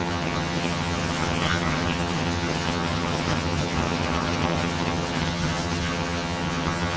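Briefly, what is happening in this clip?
Steady rain-like outdoor hiss.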